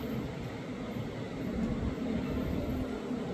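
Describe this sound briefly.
KRL Commuter Line electric multiple units (Japanese-built ex-JR commuter stock) running through a station: a steady rumble of wheels and motors.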